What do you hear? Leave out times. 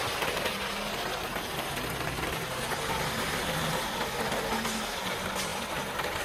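Sinotruk concrete mixer truck discharging: the diesel engine runs steadily while the drum turns, with a steady rush of wet concrete sliding down the chute.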